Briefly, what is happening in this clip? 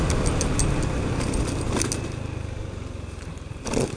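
Yamaha NMAX scooter's single-cylinder engine running while ridden, with road and wind noise and light rattling clicks.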